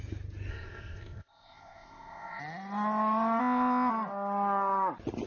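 A cow mooing: one long moo of about three and a half seconds that rises in pitch at the start, holds, breaks briefly and then falls away. Before it there is a steady low background hum.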